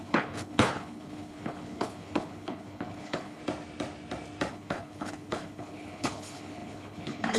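Knife blade striking a stainless-steel worktop as a rope of dough is chopped into small pieces: a series of sharp, irregular clicks, about two to three a second.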